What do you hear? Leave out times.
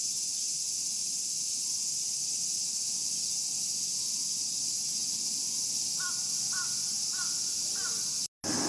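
Cicadas buzzing in a steady, high-pitched chorus.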